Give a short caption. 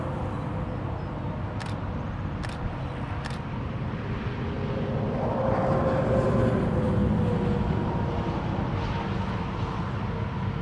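Approaching diesel freight locomotives rumbling.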